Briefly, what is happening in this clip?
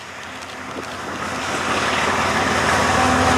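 A Canadian Pacific GE ES44AC diesel locomotive.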